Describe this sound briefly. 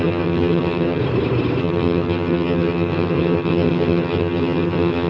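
A steady mechanical hum that holds unchanged throughout.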